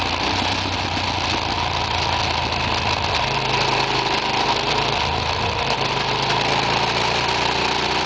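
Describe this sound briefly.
Motorcycle engine heard from on board while riding, its pitch repeatedly rising as it accelerates and dropping back at each gear change, under a steady rush of wind noise.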